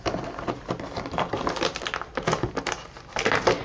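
Cellophane shrink wrap crinkling in irregular crackles as it is cut open and pulled off a ring album, with a louder burst of crinkling near the end.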